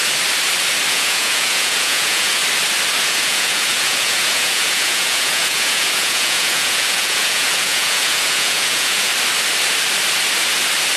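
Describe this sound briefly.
Steady, even hiss that does not change at all, with no hum, knocks or rhythm standing out.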